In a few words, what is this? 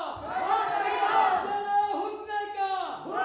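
group shouting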